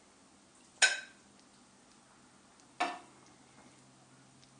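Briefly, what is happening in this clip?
A metal spoon clinking against a pot and plate while rice is served.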